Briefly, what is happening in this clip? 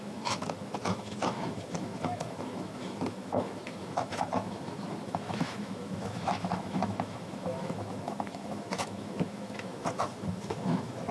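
Small hand screwdriver working tiny screws out of a JBL Flip 3 speaker's plastic casing: irregular sharp clicks and taps of the tip in the screw heads and against the plastic.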